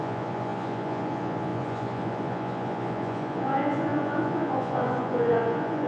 Mannheim Hbf, Willy-Brandt-Platz, Mannheim, Deutschland - platform announcementsstorm sabine train canceld
after the storm sabine the rail traffic in germany collapsed for some hours, here a recording of the main station mannheim with corresponding announcements.
zoom h6